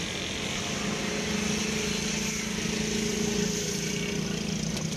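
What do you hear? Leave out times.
Steady street traffic noise.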